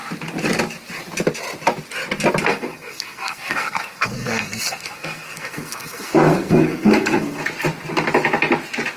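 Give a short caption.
Rottweiler panting while it bites and shoves a 5-gallon plastic water bottle, with irregular sharp knocks and clatters from the plastic.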